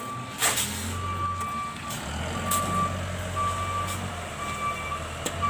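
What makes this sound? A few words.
reversing alarm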